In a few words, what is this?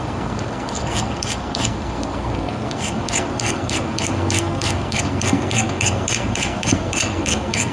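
knife sharpening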